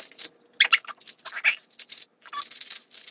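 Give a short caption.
Rubik's cube being turned quickly, a dense, irregular clatter of small plastic clicks and scrapes from the cube's layers, fast-forwarded.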